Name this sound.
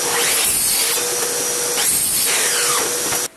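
miter saw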